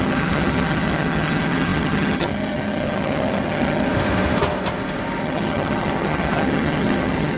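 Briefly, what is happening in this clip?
An engine running steadily, with a faint whine that rises and falls in pitch several times.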